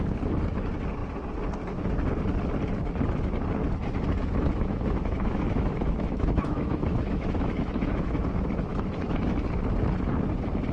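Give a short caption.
Wind rushing over the microphone as a mountain bike descends fast, its tyres rolling through dry fallen leaves.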